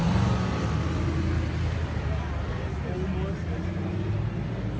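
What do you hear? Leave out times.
Red Jaguar F-Type sports car's engine running and revving through the gears as it pulls away, its pitch rising and falling repeatedly.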